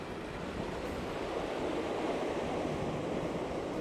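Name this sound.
ocean waves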